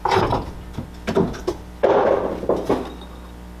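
Hard objects being knocked about and set down on a cluttered wooden workbench shelf: a few separate clattering knocks about a second apart, the sharpest about two seconds in.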